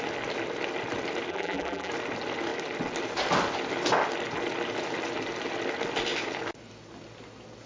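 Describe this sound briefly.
Vegetables and water cooking in an enamelled cast-iron pot on a gas burner.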